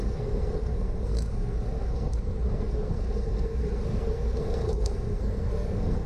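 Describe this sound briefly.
Steady, loud wind rush and rumble on a GoPro microphone on a racing bicycle at speed, with a few faint clicks.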